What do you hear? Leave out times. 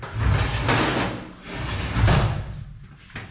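Kitchen handling sounds: scattered knocks and clatter of a container and utensils around an aluminium pot.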